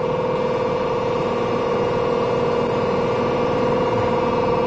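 Steady hum of an idling Di-Acro 17-ton dual-pump hydraulic press brake, its electric motor and pump running while the ram stays still.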